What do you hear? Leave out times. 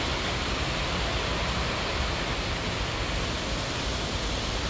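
Hurricane wind and rain rushing steadily through palms and a screen enclosure, a dense hiss with a low rumble.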